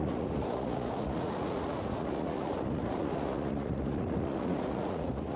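Wind buffeting the microphone: a steady, loud rumbling rush with no distinct events.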